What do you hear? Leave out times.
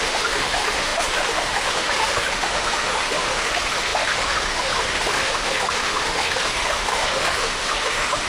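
Small woodland stream trickling and splashing in thin falls over rocks: a steady rushing babble with small irregular splashes.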